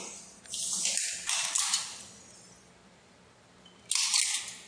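Hand wire stripper-crimper cutting and stripping a wire: a few sharp metallic snips and clicks about a second in, then another couple of clicks near the end.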